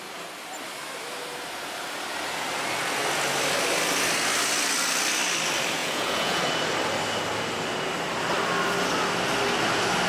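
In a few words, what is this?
bus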